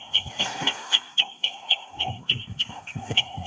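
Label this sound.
bird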